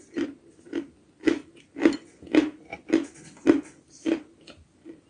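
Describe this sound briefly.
Dry chalk being bitten and chewed close to the microphone.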